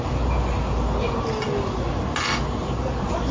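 Metal fork clinking and scraping on a dinner plate, with one sharp clatter of cutlery on crockery about two seconds in, over a steady low hum.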